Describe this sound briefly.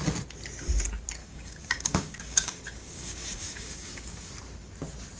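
A domestic cat chewing a Greenies cat treat.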